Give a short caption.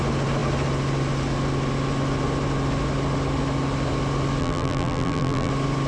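Helicopter engine and rotor noise: a loud, steady drone with a constant low hum.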